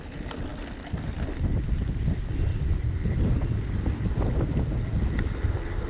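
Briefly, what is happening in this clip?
Wind rushing over the microphone with tyre rumble from a mountain bike in motion: a fluctuating noise strongest in the low end.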